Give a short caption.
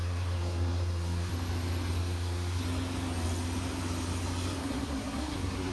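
Komatsu PC220 hydraulic excavator's six-cylinder diesel engine running, a loud steady low drone, while the boom and arm swing out to dig.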